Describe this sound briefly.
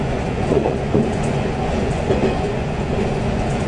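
Tenryū Hamanako Railroad diesel railcar running at speed, heard from on board: a steady engine and running noise with an irregular clickety-clack of wheels over rail joints.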